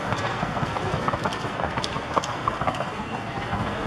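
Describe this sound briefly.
Steady noisy din of a crowded arena, with wind noise on the microphone and scattered light clicks.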